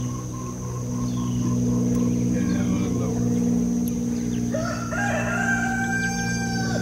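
A rooster crowing once, a call of about two seconds starting about five seconds in, over a steady high insect drone and a low hum.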